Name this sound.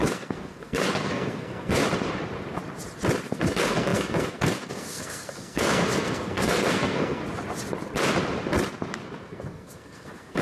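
fireworks cake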